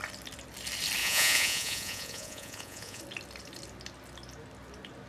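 Hot oil sizzling and crackling around a breaded chicken drumstick as it is lifted out of a small deep pan on a wire spider skimmer. The hiss swells loudly about a second in, then settles to scattered pops.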